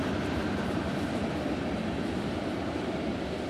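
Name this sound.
freight train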